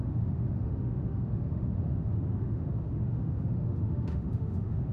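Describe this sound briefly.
Steady airliner cabin noise at cruise altitude: an even, low rumble of engines and airflow heard inside the passenger cabin, with a few faint clicks.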